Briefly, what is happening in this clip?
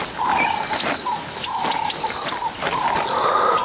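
Insects calling in an even, rhythmic pulsing chirp, with a high note and a lower one pulsing together.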